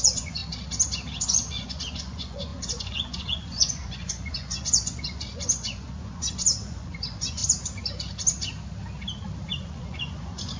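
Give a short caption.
Acrocephalus warbler singing: a fast, energetic run of short high chirps and trills in long phrases, broken by a couple of brief pauses.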